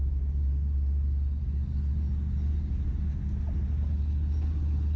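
A loud, steady low rumble that starts and stops abruptly, with little else above it.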